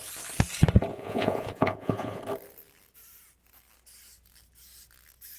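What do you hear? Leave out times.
Handling noise.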